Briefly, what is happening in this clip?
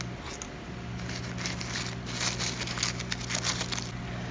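Plastic bag crinkling as caustic soda (lye) flakes are shaken out of it into a glass of water, with many small irregular ticks and rustles.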